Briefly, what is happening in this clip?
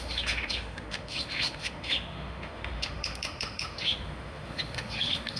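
Pet budgerigars chattering.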